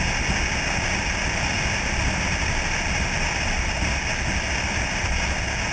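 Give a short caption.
A 1964 Chevy C-10 pickup driving at cruising speed: engine, road noise and wind buffeting on an outside-mounted microphone, steady throughout.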